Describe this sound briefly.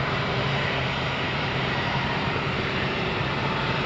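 Boeing 747-400 freighter's four jet engines running at low thrust as it taxis onto the runway.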